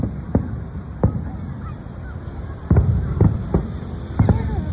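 Aerial fireworks shells bursting: a string of irregular bangs, about ten in five seconds, with the heaviest around three and four and a half seconds in.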